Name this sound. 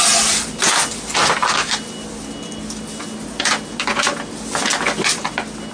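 sink washing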